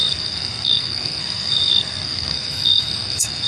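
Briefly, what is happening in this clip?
Crickets chirping: short high chirps at irregular intervals over a steady high insect trill.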